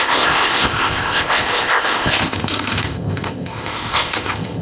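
A sheet of printing paper being rubbed by hand against an inked aluminium foil lithography plate to transfer the print, a steady scratchy rubbing. About two seconds in it gives way to scattered crinkly clicks as the paper and foil are handled and the print is peeled off the foil.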